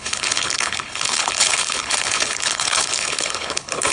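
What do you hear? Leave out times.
Large clear plastic bag crinkling and crackling as it is handled and pulled open.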